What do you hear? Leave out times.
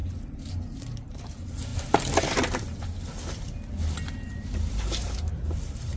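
Hands rummaging through loose compost, soil rustling and crumbling as potatoes are picked out.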